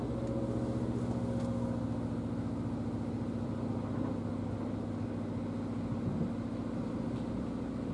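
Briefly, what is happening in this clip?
Narrowboat's engine running steadily with a low, even hum as the boat cruises along the canal.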